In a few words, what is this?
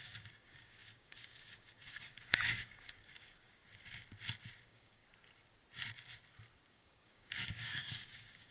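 skis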